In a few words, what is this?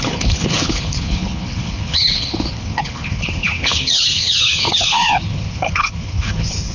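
animal calls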